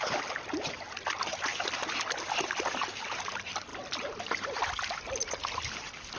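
Jack Russell terriers splashing and wading through shallow water, a run of small irregular splashes and trickling water.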